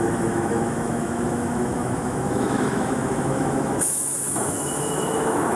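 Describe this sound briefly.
London Underground train running into the platform with a steady rumble and squealing wheels.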